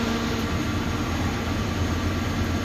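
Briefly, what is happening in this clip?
Cotton processing machines running: a loud, steady industrial din of feed rollers and electric motors with a constant hum.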